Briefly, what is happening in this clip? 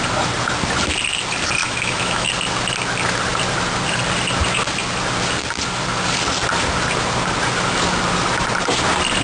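A cat playing with a small toy ball: scattered light clicks and brief rattling bursts, a few times over, as the ball is batted and carried.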